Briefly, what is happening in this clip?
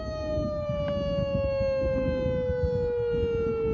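Pole-mounted tsunami warning siren sounding one long wail that falls steadily in pitch.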